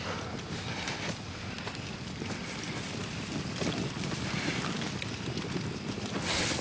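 Campfire crackling over a steady rushing, wind-like background, with the rushing swelling a little near the end.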